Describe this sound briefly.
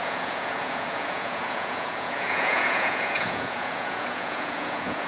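Scored sheet glass snapping along its cut lines on a glass cutting table.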